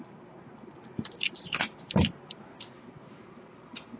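A cardstock frame with clear plastic window sheeting stuck across it is handled and set down on the work mat: a run of small crackles and taps starting about a second in, with two sharper clicks and a dull knock about two seconds in.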